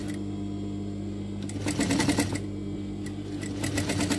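Industrial sewing machine stitching a seam in two short bursts, a rapid even ticking of the needle, with a steady hum underneath between bursts.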